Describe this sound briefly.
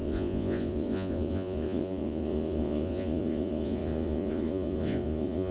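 Close-miked eating: chewing and wet mouth clicks from mouthfuls of rice and chicken curry, with squishes as the rice is mixed into the curry by hand. A steady low hum runs underneath.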